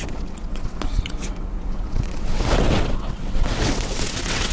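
Close-miked chewing and mouth sounds of someone eating goat biryani, with small clicks and scrapes of a fork in a plastic takeout container; the loudest mouth sound comes about three seconds in.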